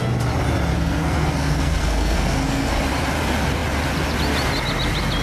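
Diesel engine of a cab-over semi-trailer truck running steadily as the truck drives past, with road noise. A short run of bird chirps comes near the end.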